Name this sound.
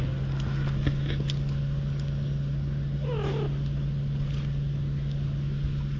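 cat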